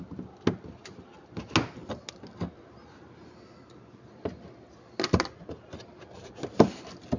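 Irregular sharp plastic clicks and knocks from hands working the plastic wheel-well fender liner of a car, the loudest a quick cluster about five seconds in.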